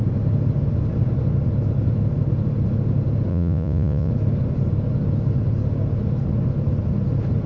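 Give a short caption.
Caterpillar C13 ACERT diesel engine of a NABI 40-SFW transit bus, heard from inside the bus, running steadily as a low drone that holds one pitch throughout.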